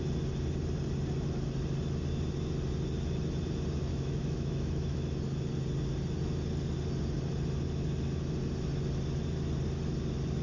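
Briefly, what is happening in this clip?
Helicopter in flight heard from inside the cabin: a loud, unchanging drone of engine and rotors with a strong low hum.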